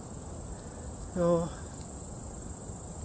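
Crickets chirping in one steady, high-pitched trill.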